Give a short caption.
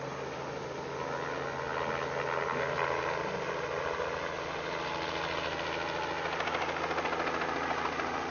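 Light two-bladed helicopter hovering and flying low close by.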